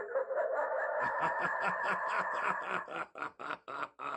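Lightsaber hilt's soundboard playing a sound-font clip through its small speaker. It cuts in suddenly with a harsh, steady buzz for about three seconds, overlaid and then followed by a rapid pulsing about five times a second.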